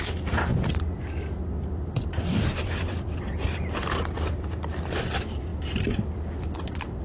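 Plastic bag and wrapping crinkling and rustling in short, scattered bursts as a takeout dessert container is unwrapped and its covering peeled back.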